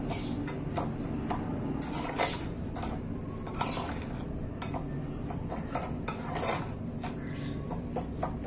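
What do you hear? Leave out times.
Metal spoon clinking and scraping against a porcelain bowl of cinnamon sugar in many light, irregular taps.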